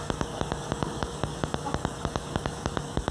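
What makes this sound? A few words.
clicking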